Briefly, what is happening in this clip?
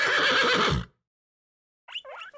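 A string of separate animal calls with silent gaps between them.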